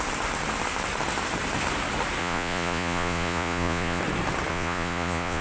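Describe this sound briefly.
Heavy typhoon rain falling steadily on hard wet ground, an even, unbroken hiss of rain.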